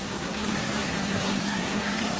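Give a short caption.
Several garden tractor and riding lawn mower engines running at once, a steady mixed engine noise with no pauses.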